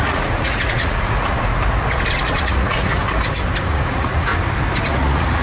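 Eurasian siskin picking at alder cones with its bill: faint, quick ticks in short clusters over a low room hum.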